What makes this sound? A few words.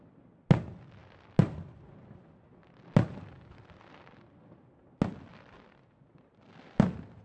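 fireworks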